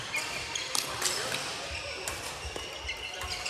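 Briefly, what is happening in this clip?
Badminton play: rackets striking the shuttlecock and shoes working on the court floor, a string of sharp clicks and knocks.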